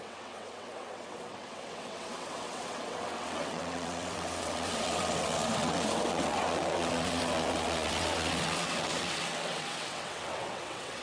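International diesel dump truck with a plow passing by: engine running while the plow blade pushes snow along the road. It grows louder to a peak about six seconds in, then fades as the truck drives away.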